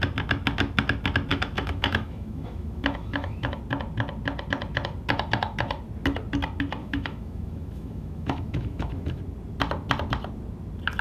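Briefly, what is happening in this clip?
Typing on a custom 60% mechanical keyboard with NovelKeys x Kailh Cream linear switches, an aluminium plate, PCB foam and a bamboo case. Quick runs of keystrokes.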